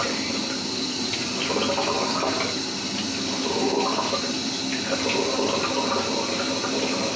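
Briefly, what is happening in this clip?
Tap water running into a sink while someone washes their face, with irregular splashing of the hands.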